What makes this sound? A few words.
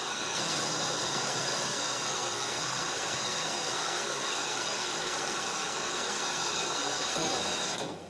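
running water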